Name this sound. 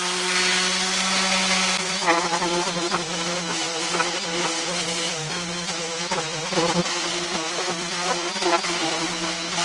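orbital sander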